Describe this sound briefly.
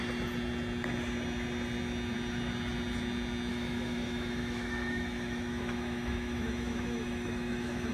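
Steady low hum of a large arena's building machinery, two constant tones over a faint even hiss.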